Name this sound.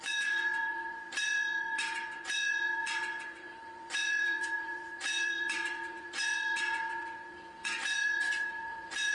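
crossing bell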